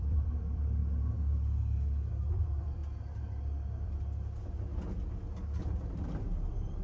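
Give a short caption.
A vehicle's steady low rumble as it moves.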